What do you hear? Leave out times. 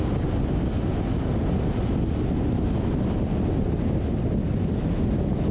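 Steady road and wind noise from a car driving at speed: tyre rumble and wind buffeting the microphone, with no marked change in level.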